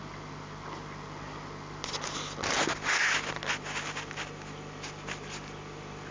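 A steady low electrical hum. About one and a half seconds in, a burst of scraping and crackling noise comes in, and scattered clicks follow.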